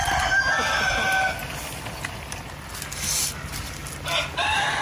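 Rooster crowing: one long crow in the first second and a half, and another beginning near the end.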